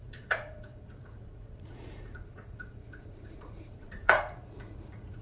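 Pliers clicking and tapping on a spring hose clamp on a rubber fuel line as it is slid down the line. There is a sharp metallic click with a brief ring under half a second in, faint ticks after it, and a louder click about four seconds in.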